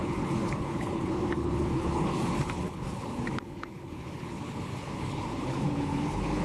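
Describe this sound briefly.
Cars driving past on a wet road: a steady hiss of tyres on the wet surface over low engine noise.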